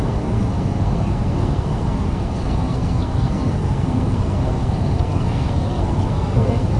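Steady low outdoor rumble with a few faint, short bird chirps about two and a half seconds in.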